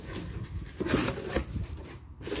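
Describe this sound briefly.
Hands opening a cardboard shipping box and pulling out plastic bubble wrap: a run of short, irregular scraping, tearing and rustling noises.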